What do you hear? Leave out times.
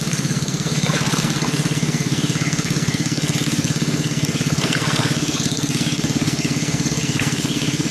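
Gentle water lapping over calm, shallow sea, with many small splashes and trickles over a steady high hiss.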